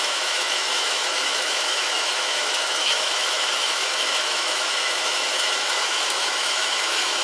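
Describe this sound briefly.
Grooming shears snipping through a poodle's curly coat, faint crisp snips and a few small clicks over a steady hiss with a faint whine.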